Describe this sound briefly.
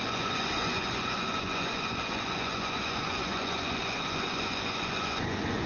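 F-35B Lightning II jet engines (Pratt & Whitney F135 turbofans) running on a ship's flight deck: a loud, steady whine of several high tones over a rushing roar.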